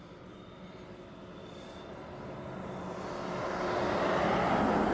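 A car driving past, its engine and tyre noise growing steadily louder over a few seconds to a peak near the end.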